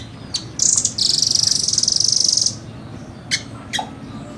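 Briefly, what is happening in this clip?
Blue nuthatch calling.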